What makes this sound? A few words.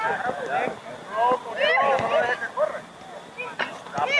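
voices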